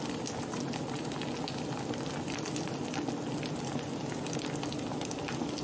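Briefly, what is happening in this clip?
Tortilla pizza crust frying in butter in a hot stainless steel frying pan: a steady sizzle with a scatter of small crackles.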